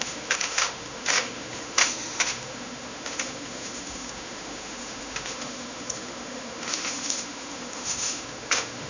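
Soft, scattered clicks and small wet mouth noises of someone eating sushi rolls with wooden chopsticks: chewing, and the chopsticks tapping against a plastic takeaway tray.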